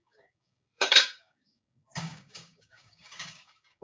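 Cookware and utensils clattering on a stovetop: a loud double clank about a second in, then a few softer knocks and scrapes.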